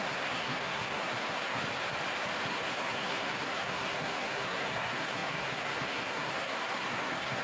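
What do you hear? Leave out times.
Steady rush of fast-flowing muddy floodwater, a stream or river in spate after heavy rain.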